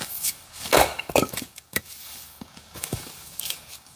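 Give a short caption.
Fiskars Isocore 8 lb splitting maul striking and splitting firewood rounds on a chopping block, with wooden knocks from the pieces being handled.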